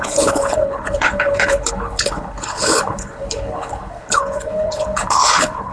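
Eating sounds: light clicks of a spoon and clam shells against plates, with short slurps of butter-garlic sauce sucked from the shells, about three times. A faint steady hum runs underneath.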